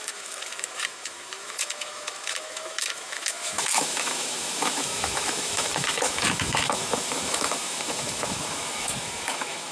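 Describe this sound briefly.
Light clicks and knocks of small dovetailed wooden box parts and bar clamps being handled and set down on a wooden workbench, in irregular clusters.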